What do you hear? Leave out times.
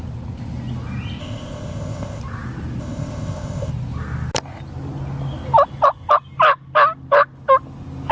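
Wild turkey calling.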